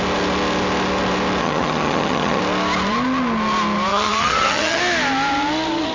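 Loud sports car engine held at steady revs for about three seconds, then revving up and down several times as the car is driven hard.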